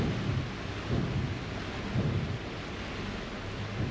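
Ferry under way, heard from the open stern deck: a steady low engine rumble and the rushing churn of the propeller wash, with wind buffeting the microphone in uneven low surges.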